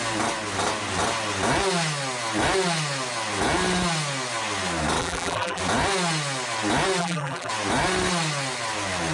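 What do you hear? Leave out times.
Yamaha F1ZR two-stroke single-cylinder engine blipped repeatedly through an aftermarket racing expansion-chamber exhaust.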